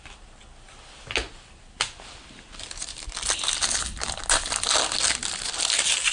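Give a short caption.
Foil trading-card pack wrappers of Panini Select basketball packs crinkling and tearing open, in two spells.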